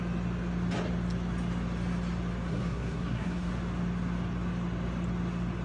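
Steady machine hum of a commercial kitchen exhaust hood fan, with a faint tick about half a second in.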